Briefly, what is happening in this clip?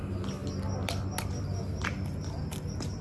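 Raw eggs being cracked by hand over a metal bowl: a few sharp taps of the shells.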